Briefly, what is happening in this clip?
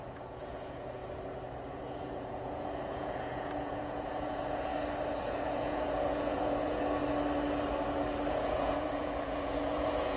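Freight train's diesel locomotives approaching.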